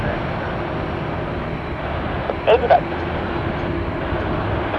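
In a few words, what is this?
jet engine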